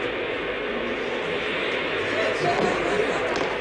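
Steady studio audience laughter, with two short knocks close together near the end.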